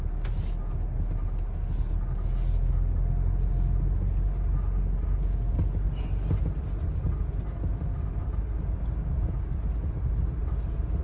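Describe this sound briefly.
A car driving over a grassy track, heard from inside the cabin: a steady low rumble of engine and tyres.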